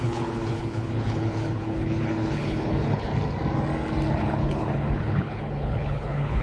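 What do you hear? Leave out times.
Piston engines of several small propeller aerobatic planes flying past in formation.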